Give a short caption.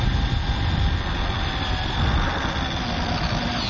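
RC car's motor whining, recorded from on board the car: the pitch glides up and holds several times as it speeds up, over a constant rumble of the tyres on asphalt.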